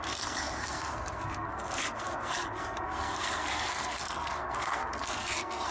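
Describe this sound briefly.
3-inch steel hand edger scraping along the edge of fresh wet concrete against the wooden 2x4 form, in many short gritty strokes as it rounds off the slab's edge.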